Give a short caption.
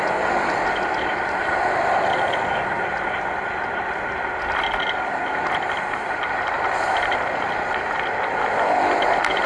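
Motorcycle engine running while riding, with road and wind noise and scattered sharp rattles and knocks.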